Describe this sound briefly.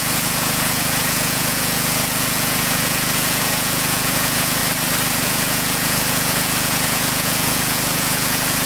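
A small engine running steadily at an even speed.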